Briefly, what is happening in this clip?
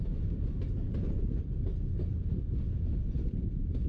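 Passenger train coaches rolling along the track, heard from an open window: a steady deep rumble of wheels on rails with scattered faint clicks over the rail joints.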